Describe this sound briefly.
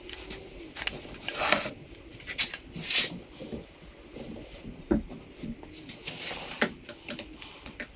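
Scattered light clicks, taps and knocks of hand work at a workbench, with a finish tin and small tools being handled and set down.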